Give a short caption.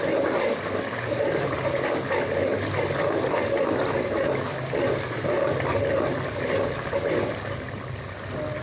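Metal spatula stirring and scraping boneless chicken karahi through its thick, bubbling masala gravy in a karahi pan, with wet squelching and crackling as the dish is fried down.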